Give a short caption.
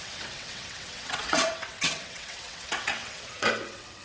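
Chicken pieces frying in hot oil in a kadai, a steady sizzle as they are stirred with a steel spoon.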